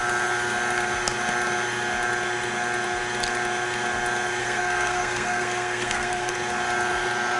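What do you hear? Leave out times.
Electric mixer running at a steady speed, beating cake batter: an even motor whine with a few sharp clicks.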